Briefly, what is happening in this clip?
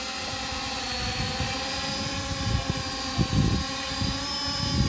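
Y6 coaxial tricopter drone's six electric motors and propellers running steadily in flight, a chord of steady whining tones.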